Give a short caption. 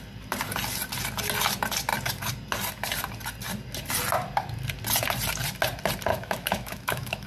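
A utensil beating a raw egg, onion and spice mixture in a stainless steel bowl, with quick, continuous clinking and scraping against the bowl's sides.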